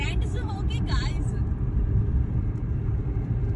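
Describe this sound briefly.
Steady low rumble of road and engine noise inside a moving car's cabin.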